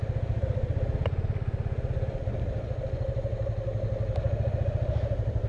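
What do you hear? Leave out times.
Motorcycle engine running on the move, under a steady rush of noise.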